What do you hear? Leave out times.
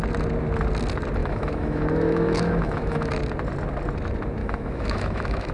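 Mazda MX-5's four-cylinder engine heard from inside the cabin as it is driven on snow, its revs climbing and dropping several times.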